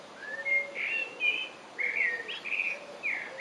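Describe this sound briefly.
A songbird sings one short phrase of quick chirping notes, faint and outdoors. Softer low notes repeat in the background.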